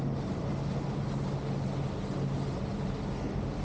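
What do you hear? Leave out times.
Vaporetto water bus engine running steadily: a constant low hum under an even rushing noise.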